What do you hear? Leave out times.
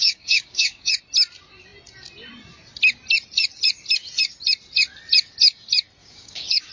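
Young game-bird chicks peeping.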